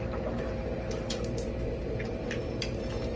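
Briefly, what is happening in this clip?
Scattered small clicks and cracks of crab and lobster shells being handled and broken open while eating.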